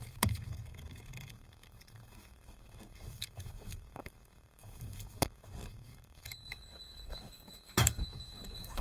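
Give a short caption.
Scattered clicks, knocks and rattles of hands and tools working on a car's interior, with a few louder knocks.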